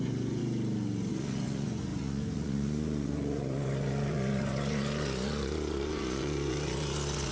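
ATV engine revving up and down under load as the quad crawls out of a creek and up a muddy bank, with water churning around the tyres.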